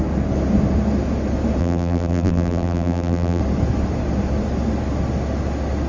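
Steady low rumble of a boat underway, its engines running, with wind buffeting the microphone.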